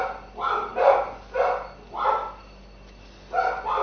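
Pet dogs barking repeatedly: about five barks in quick succession, a pause of about a second, then more barks near the end. They are barking at a dog being walked past the driveway.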